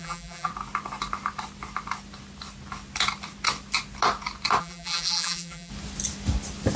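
Small screwdriver turning a tiny screw out of a plastic model railway tender: faint scratchy ticking, then a few sharper clicks about halfway through and a soft low thump near the end.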